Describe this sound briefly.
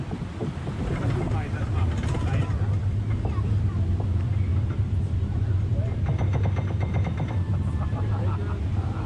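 A bathtub-boat water ride running: a steady low rumble mixed with rushing water as the tub is carried up a belt-conveyor ramp.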